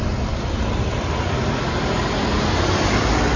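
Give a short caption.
Road traffic along a town street.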